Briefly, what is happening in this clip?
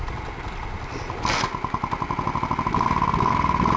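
Honda Monkey's single-cylinder four-stroke engine idling.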